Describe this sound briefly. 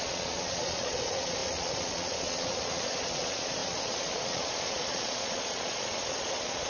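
A loud, steady machine noise that runs without a break and has no separate blows or strokes in it.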